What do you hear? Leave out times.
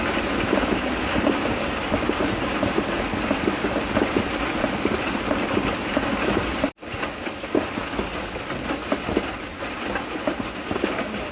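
Steady rain, a dense patter of drops falling on a pond.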